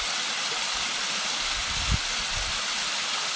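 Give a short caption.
Waterfall cascading down a rock face: a steady, even rush of falling water. A few brief low thumps come through.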